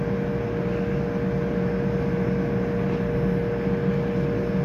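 Steady hum of running machinery: two steady mid-pitched tones over a low rumble, unchanging throughout.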